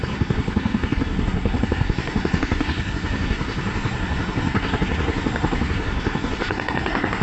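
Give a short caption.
CH-47 Chinook tandem-rotor helicopter hovering low, its rotors and turbine engines making a steady drone with a high whine over it.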